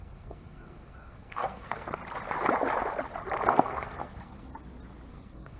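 A hooked fish thrashing at the water's surface beside the boat: a burst of splashing about three seconds long, starting a second in.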